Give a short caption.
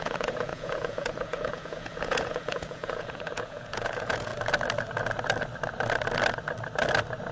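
Small boat's outboard motor running steadily at speed, with the hull knocking and splashing through the chop many times over.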